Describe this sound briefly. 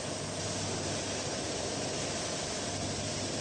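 Electric car polisher running steadily on the paint, a continuous whirring hiss over a low motor hum.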